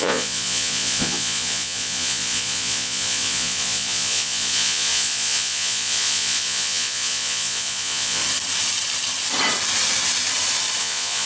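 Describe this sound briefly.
Bits of meat sizzling in oil in a nonstick frying pan over a gas flame: a steady high hiss with a few faint clicks.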